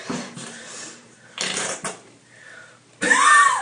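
Breathy, stifled laughter in short gasps, then a louder voiced laugh near the end.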